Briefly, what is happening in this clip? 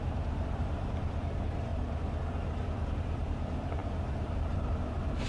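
Truck engine idling, a steady low rumble.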